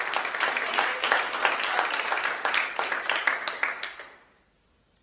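Audience applauding: many overlapping hand claps that thin out and die away about four seconds in.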